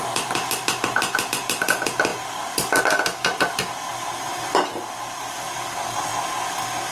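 KitchenAid Artisan stand mixer running with a steady motor hum, and a rapid knocking in its stainless steel bowl as the dough hook drags stiff cookie dough and flour around, about five knocks a second. The knocking stops about three and a half seconds in, followed by one louder knock a second later.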